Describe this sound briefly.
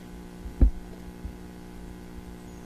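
Vibrating table running under a solar panel, a steady electric hum as it shakes the freshly poured silicone encapsulant so it levels out and the air bubbles work free.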